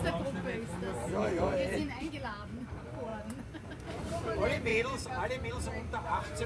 Siller-Straße, Strasshof an der Nordbahn, Österreich - locomotive ride
Eisenbahnmuseum Strasshof: short passenger ride with historic steam locomotive